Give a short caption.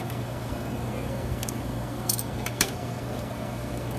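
Snack vending machine humming steadily.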